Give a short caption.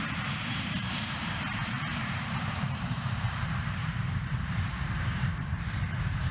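Jet airliner's engines at high power as it speeds along the runway.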